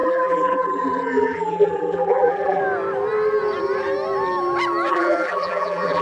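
Several wolves howling together in a chorus: long, overlapping howls at different pitches, some held steady and some sliding slowly down.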